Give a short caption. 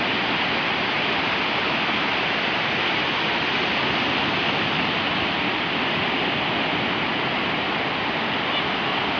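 Sea waves washing up onto the shore, a steady rushing noise that stays even throughout, with no separate breakers standing out.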